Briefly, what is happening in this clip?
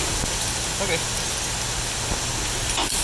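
A few faint, sharp clicks as a knife parts strands of the loaded rope's core.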